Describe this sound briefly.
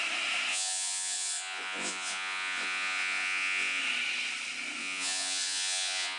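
Homemade firewood chop saw: a 24-inch circular blade driven by a 220-volt electric motor, spinning with a steady whine.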